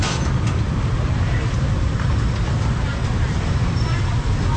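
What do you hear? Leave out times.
Busy street-market ambience.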